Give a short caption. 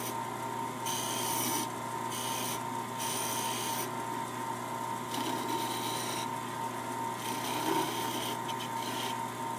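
A flat file rubbing against a rosewood bead piece spinning on a small woodturning lathe, filing its inlaid silver wire flush. The rasping comes and goes in short strokes over the lathe's steady motor hum.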